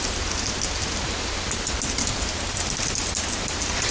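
Typing on a computer keyboard: a quick run of key clicks, thickest in the second half, over a steady low hum.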